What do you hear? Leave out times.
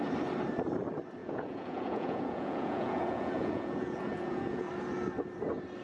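Bolliger & Mabillard stand-up roller coaster train running along its steel track: a loud, continuous rumble of wheels on rail, with a steady hum running underneath it.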